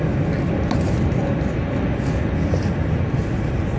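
A single sharp crack about a second in: a wooden two-by-four used as a bat striking a ball, set against a steady low background rumble.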